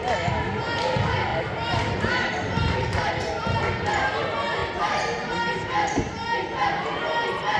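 Basketball being dribbled on a hardwood gym floor, a steady run of bounces echoing in the large gym, with voices talking in the background.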